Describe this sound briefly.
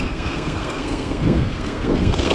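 Wind rushing over the microphone with a low rumble while a mountain bike rolls down a dirt trail, with scattered light rattles and ticks from the tyres and bike.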